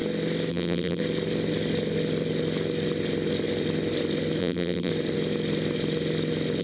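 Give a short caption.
Sikorsky S-58C helicopter's engine and rotor running steadily in flight, close up from a camera mounted on the aircraft, as it carries an HVAC unit slung on a long line.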